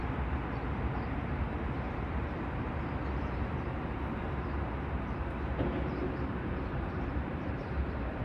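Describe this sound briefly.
Steady, even rumble of distant city traffic heard from high above.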